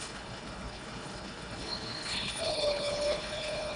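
A dog whining: one long, steady, high whine that starts about two-thirds of the way in, after a quieter stretch.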